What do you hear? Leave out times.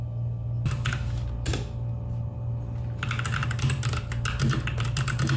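Typing on a compact white backlit keyboard: a couple of separate keystrokes.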